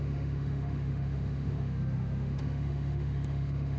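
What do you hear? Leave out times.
Polaris side-by-side utility vehicle's engine running steadily while it drives along.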